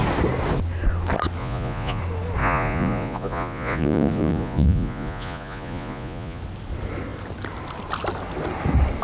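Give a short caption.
A plastic kayak and its paddle being handled while getting in and setting off from a mossy bank: a series of irregular thumps and knocks.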